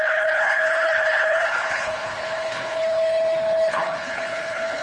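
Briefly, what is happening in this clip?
The motor of a Woodland Mills 12-volt automatic bandsaw blade sharpener whines steadily as its grinding disc spins while the disc is set to the face of a blade tooth.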